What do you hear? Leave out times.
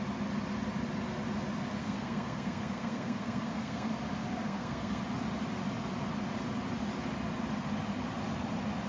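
Vögele SprayJet tracked asphalt paver's diesel engine running steadily as the machine drives along on its tracks.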